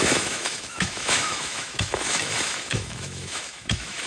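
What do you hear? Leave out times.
Soft rustling of dry bamboo leaves and soil.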